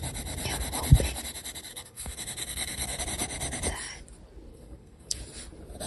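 Coloured pencil scratching across sketchbook paper in quick back-and-forth shading strokes, with one low thump about a second in. The strokes pause briefly after the middle.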